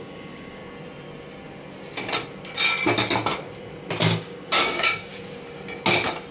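Metal cookware clattering: after a quiet couple of seconds, a run of separate knocks and clinks as a kadai is handled and set on a gas stove.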